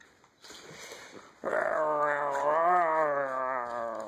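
A corgi growling in one long, loud, pitched growl of about two and a half seconds, rising slightly in pitch and falling back, while tugging on a rubber toy. Faint rustling comes before it.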